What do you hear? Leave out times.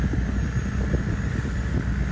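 Long-tail boat's engine running steadily while the boat is under way, heard from on board.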